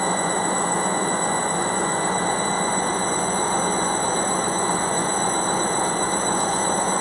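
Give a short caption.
Gorenje front-loading washing machine running its wash, the drum tumbling laundry through heavy suds with a steady motor hum.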